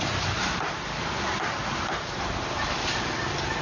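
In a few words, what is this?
traffic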